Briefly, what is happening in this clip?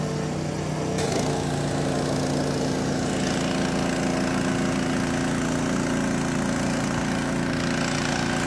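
Boat engine running steadily.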